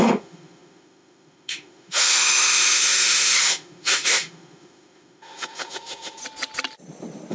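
A Ryobi cordless drill runs steadily for about a second and a half with no load. A quick, even run of clicks follows as its keyless chuck is tightened onto a tiny drill bit. A sharp knock comes just after the start.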